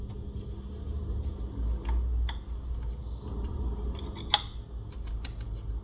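Scattered light clicks and scrapes of a thin plastic card worked along the edge of a glued smartphone battery, as isopropyl alcohol is used to loosen the battery's adhesive. A steady low hum runs underneath.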